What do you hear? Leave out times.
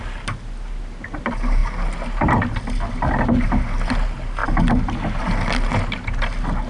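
Kayak paddle strokes.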